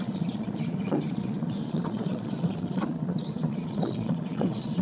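Small boat rocking on the river, with water lapping and light taps against its hull, about once a second.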